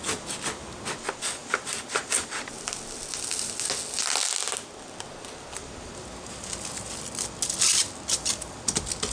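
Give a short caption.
Chef's knife cutting through a large watermelon on a bamboo cutting board: a series of crunching strokes through the rind and flesh.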